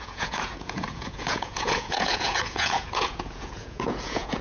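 Small cardboard gift box and a fabric pouch being handled: rustling with several sharp taps and clicks of card, one near the end as the box is set back into the calendar tray.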